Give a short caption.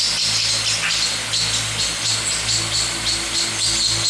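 Birds chirping in a tropical garden: many quick, high, repeated chirps overlapping throughout, over a low steady hum.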